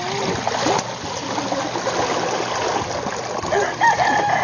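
Water pouring into a large metal pot, a steady splashing rush as it fills. A long held call sounds near the end.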